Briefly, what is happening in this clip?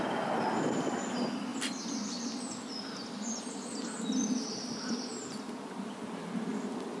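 Aircraft noise from a nearby airport: a steady rushing that slowly fades. Small birds chirp and twitter over it in short spells.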